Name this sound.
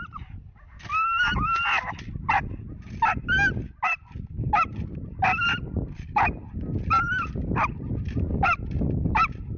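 dog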